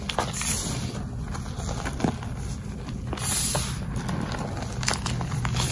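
Hands crushing and crumbling loose pink gym chalk and cornstarch: soft crunches and small clicks as clumps break, with brief hissing rushes of sifting powder about half a second in, around three and a half seconds in and near the end.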